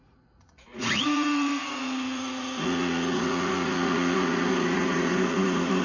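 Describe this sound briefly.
X-Carve CNC router.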